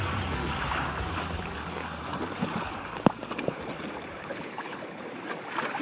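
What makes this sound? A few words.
water splashing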